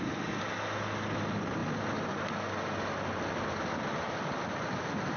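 Heavy truck's diesel engine running at low speed as it pulls a loaded low-loader trailer away, a steady rumble with a low hum.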